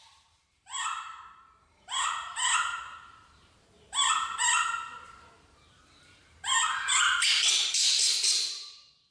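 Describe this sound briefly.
Baby macaque crying in high-pitched squealing calls, in about eight bouts of quick repeated cries with short pauses between.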